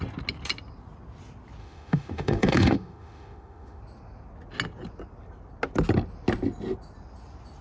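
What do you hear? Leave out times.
Handling clatter of quick-release bar clamps being released and an aluminium soft-plastic lure injection mold being taken apart: scattered clicks and metal clanks.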